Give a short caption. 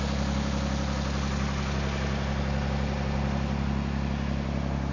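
Boat engine running steadily while the boat is under way, with the rushing, churning water of the wake.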